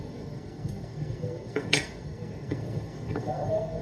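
Metal spoon scooping kiwi flesh and knocking against a glass blender jar: a few light clinks, the sharpest about halfway through.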